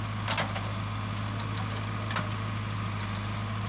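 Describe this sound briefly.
JCB backhoe loader's diesel engine running steadily while its rear bucket digs through rocky soil. About nine irregular sharp clanks come from stones knocking against the steel bucket and against one another as it scoops and dumps.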